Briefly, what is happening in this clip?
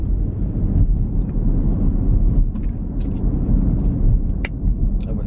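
Car driving, heard from inside the closed cabin: a steady low rumble of engine and road noise, with a few short clicks.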